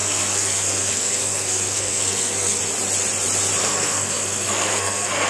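CNC thermal cutting machine cutting steel plate: a steady hiss from the cutting torches over a low, even hum.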